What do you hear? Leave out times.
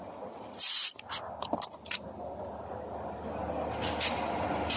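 Small clicks of hands handling a car's wiring connector.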